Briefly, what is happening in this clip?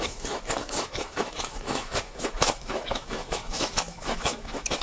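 Close-miked biting and chewing of crisp pan-fried cakes with a dark filling: dense, irregular crunching and crackling clicks.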